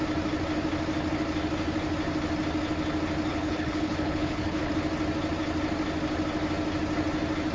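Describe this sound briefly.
Mercedes-Benz Actros truck's six-cylinder diesel engine idling steadily with an even, unchanging note. The engine has an abnormal noise, which the mechanic traces to cylinder six.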